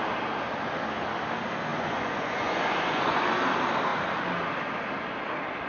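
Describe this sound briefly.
Road traffic noise.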